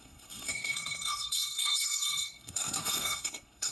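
A pile of plastic clothes hangers clattering and clinking together as gloved hands rummage through them, with a run of bright ringing clinks in the middle and a sharp click near the end.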